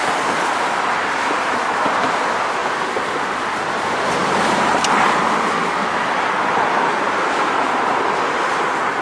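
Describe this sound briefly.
Steady hiss and rumble of road traffic going by, an even wash of noise with no single vehicle standing out.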